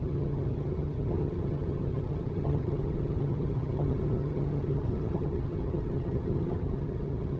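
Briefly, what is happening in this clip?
A car driving steadily: a constant low rumble of road and engine noise, heard from inside the cabin, with a faint steady hum over it.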